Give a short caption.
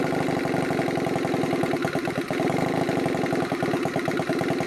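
Kavan FK 50 Mk II flat-twin model engine, converted to petrol with CDI spark ignition, on its first run after a full rebuild.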